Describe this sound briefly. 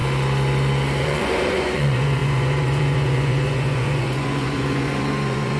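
Hoover Decade 80 upright vacuum cleaner running steadily on carpet: a strong motor hum with a fine rattling vibration from the brushroll, which the owner puts down to brushroll bearings worn by carpet-freshener powder.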